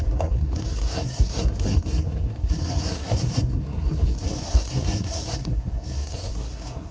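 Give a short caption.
Wind rumbling on the camera and water washing past the hull of a small outboard boat under way.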